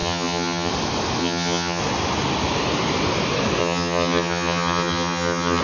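Waterfalls rushing: a steady, even noise of falling water with no breaks.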